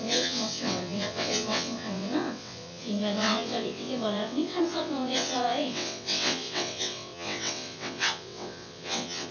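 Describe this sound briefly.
Wooden spatula scraping and knocking against a steel kadhai as fried noodles are stirred and tossed, in irregular clicks and scrapes, with a light sizzle underneath.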